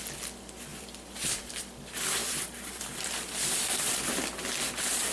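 Crinkling and rustling of backpacking gear being handled: stuff sacks and pack fabric, in irregular bursts that grow busier near the end, with a single light knock about one and a half seconds in.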